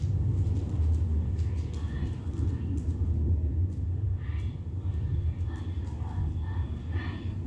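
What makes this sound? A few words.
rumble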